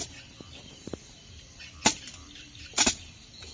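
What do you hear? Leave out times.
A hoe striking and chopping into hard, stony soil while a small grave is dug.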